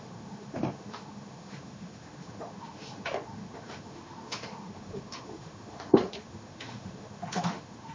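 Irregular light taps, clicks and knocks of Mekong bobtail kittens at play: claws and paws on a tiled floor and bumps against a rope-wrapped play cube, with one louder knock near the end.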